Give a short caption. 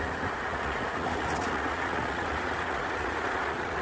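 Steady road and wind noise from a moving vehicle.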